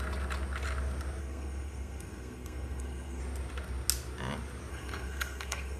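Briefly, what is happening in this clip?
Small plastic clicks and rattles as a battery and its wire connector are handled and fitted into the plastic pistol grip of a toy M416 gel blaster.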